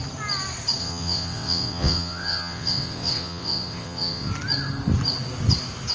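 Birds calling: a high, thin chirp repeated evenly about two to three times a second, with an occasional short whistled note that rises and falls.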